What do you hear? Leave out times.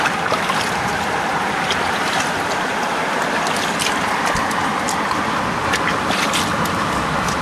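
Steady rush of a flowing river, with scattered small clicks and scrapes of grit and rock being worked out of a rock crevice into a gold pan.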